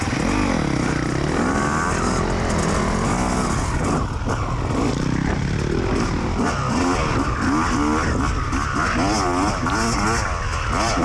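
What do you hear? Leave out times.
Dirt bike engines revving up and down hard as the bikes ride through deep sand, heard up close from on board.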